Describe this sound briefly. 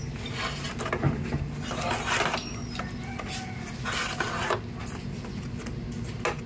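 Rustling, scraping and light clicks as the communication wire is handled and fed into the plastic casing of a split-type aircon indoor unit.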